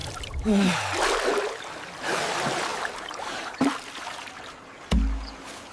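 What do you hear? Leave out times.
Water splashing and sloshing as people scoop it up with clay pots and drink, with a few short gasps.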